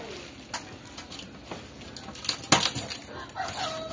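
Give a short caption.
A chicken calling.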